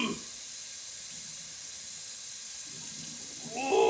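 Kitchen faucet running a steady stream of water into the spout of a stainless-steel kettle, filling it. A brief hum-like vocal sound comes at the very start and a louder one near the end.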